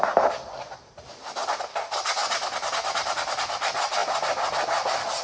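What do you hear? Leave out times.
Continuous rubbing on a floor surface, a hand working a freshly filled hard-wax repair smooth.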